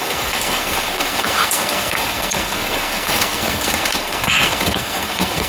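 A plastic car interior trim panel being pulled loose by hand, giving a scatter of short clicks and knocks as it comes free, over a steady hiss.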